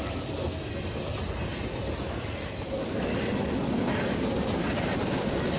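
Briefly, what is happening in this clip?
A freight locomotive's horn blowing loud.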